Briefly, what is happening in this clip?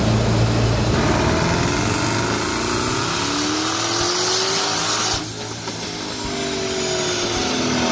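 Twin-turbocharged 6.2-litre V8 of a 2018 Camaro ZL1 running hard on a chassis dyno, its exhaust note steady for the first part.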